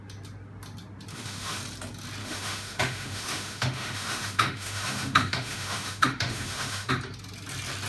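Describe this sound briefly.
A home-built magnet-assisted engine rig runs.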